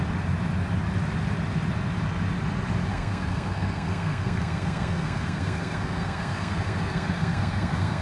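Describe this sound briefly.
Yanmar AW82V combine harvester running steadily at working speed: a constant low diesel engine drone with a broad mechanical rush from the machinery over it.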